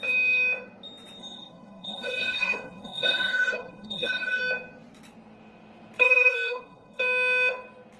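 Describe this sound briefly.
Fire alarm voice evacuation system sounding the Code 3 low-frequency tone through a System Sensor SpectrAlert Advance speaker strobe.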